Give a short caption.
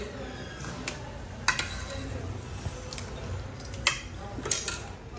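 Metal spoon and fork clinking and scraping on a ceramic dinner plate during a meal, a handful of sharp clinks at irregular spacing.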